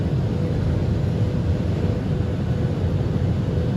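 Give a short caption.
Airliner cabin noise in cruise: a steady low roar of engines and airflow, with a faint steady hum above it.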